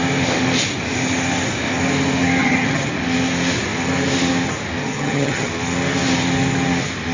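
Husqvarna backpack brush cutter's two-stroke engine running at cutting speed with nylon trimmer line, its note dipping and picking up again about once a second as the line sweeps through short grass.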